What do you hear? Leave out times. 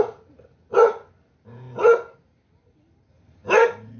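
Basset hound barking repeatedly in loud, deep single barks, often in quick runs of two or three with short pauses between, excited by a dog it sees on the TV.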